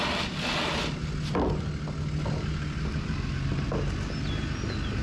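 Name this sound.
truck engine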